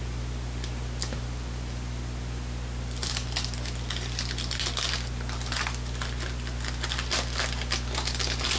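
The paper wrapper of a 1988 Topps Big Baseball card pack being torn open and crinkled by hand, a dense run of crackles starting about three seconds in.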